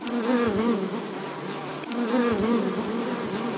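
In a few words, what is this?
drone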